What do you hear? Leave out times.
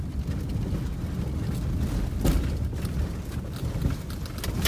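Subaru Outback on BFGoodrich all-terrain tyres driving a rough dirt road at about 25–30 mph: a steady low road-and-tyre rumble with scattered sharp knocks as the car hits stones and ruts.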